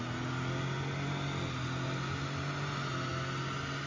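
Lincoln Navigator's twin-turbo V6 running in gear on a chassis dyno, its note stepping up a little just after the start and then holding a steady, moderate engine speed.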